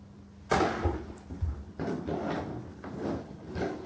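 Wooden toy train pushed by hand along a wooden track, rolling and clattering in uneven pushes that start just under a second in.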